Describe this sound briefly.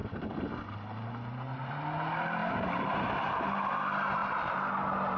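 Toyota Altezza doing donuts.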